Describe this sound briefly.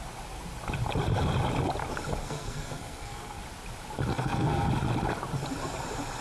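Scuba diver breathing through a regulator underwater.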